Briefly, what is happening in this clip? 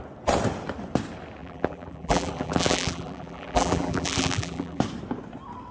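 Aerial fireworks launched from the street and bursting overhead.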